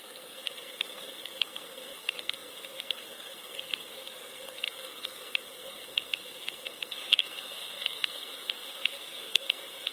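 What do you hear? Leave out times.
Underwater audio from a camera housing: a steady hiss under a low hum, dotted with irregular sharp clicks.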